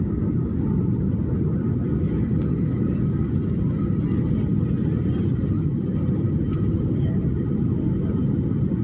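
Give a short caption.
Airliner cabin noise at a window seat: a steady, loud rumble of the jet engines and rushing air.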